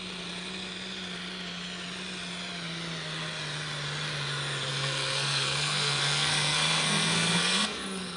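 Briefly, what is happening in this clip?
Diesel engine of a red International Harvester pulling tractor running hard under load, with a strong high hiss over its note.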